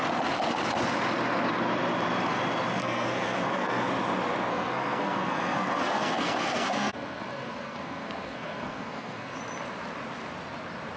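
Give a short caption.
Steady city road traffic, with four cars swishing past one after another.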